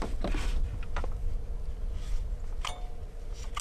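A few light, sharp clicks and taps from handling the scoped rifle and its rest on the bench while aiming. The two loudest come near the end, one with a short metallic ring. A low steady rumble runs underneath.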